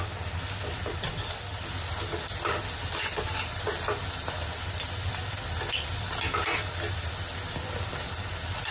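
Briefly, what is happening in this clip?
Small rice-and-urad-dal batter balls deep-frying in oil in a steel pan, giving a faint steady sizzle.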